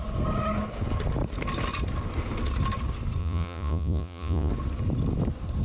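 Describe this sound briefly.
Mountain bike riding fast down a rough dirt forest trail: a continuous rumble and rattle of the bike over the ground with wind buffeting the GoPro microphone. A steady high whine runs through it, with lower tones joining it now and then.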